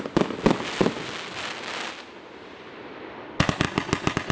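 50-shot consumer fireworks cake firing. A loud bang opens it, with a few more bangs within the first second, then a crackling hiss that dies away after about two seconds. Near the end comes a rapid string of about ten shots, close to ten a second, as the tubes launch red comets.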